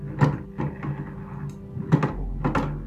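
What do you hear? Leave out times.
Small electric motor of a homemade semi-automatic ice-fishing rod running with a steady hum.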